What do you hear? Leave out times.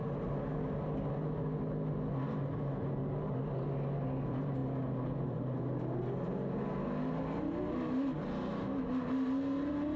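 Race car's engine heard from inside the car, running at a steady low pitch.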